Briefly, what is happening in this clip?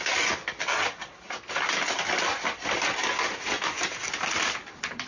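Paper envelope being torn open and handled by hand.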